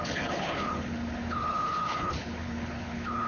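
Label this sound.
excavator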